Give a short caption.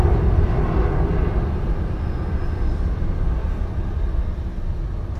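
Jet airliner engines: a low, noisy rumble that slowly fades away.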